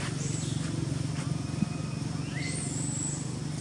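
High, thin whistled bird calls: long notes with several quick downward sweeps, over a steady low drone.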